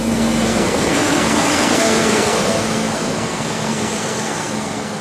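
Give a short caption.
Double-decker bus pulling away from the stop, its engine and cooling fan running with a steady low hum.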